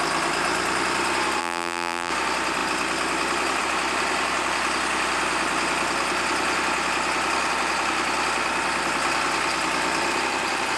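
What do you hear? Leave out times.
Big tractor diesel engines running steadily: a John Deere 8400 close by, with a Case IH 620 Quadtrac behind it. The Quadtrac is stuck in mud and tethered to the Deere by a tow line for a pull.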